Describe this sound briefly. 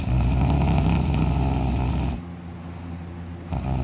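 A man snoring loudly in deep sleep, lying on his back with his mouth open.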